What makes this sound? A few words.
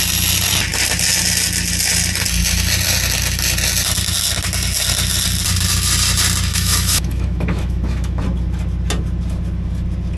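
welder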